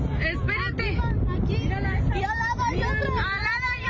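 People's voices talking, over a steady low rumble.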